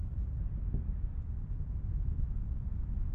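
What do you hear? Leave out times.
Space Shuttle Atlantis's twin solid rocket boosters and three main engines during ascent, a steady low rumble.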